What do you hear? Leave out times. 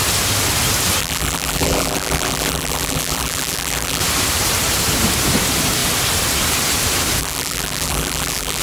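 Steady rain falling.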